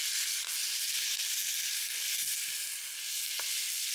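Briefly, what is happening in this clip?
Bacon sizzling in a cast iron skillet over campfire embers, a steady hiss full of small crackles and pops, with a wooden spatula stirring and scraping it now and then.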